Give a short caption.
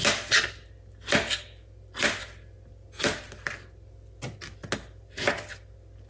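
Chef's knife cutting potatoes into chunks on a plastic cutting board.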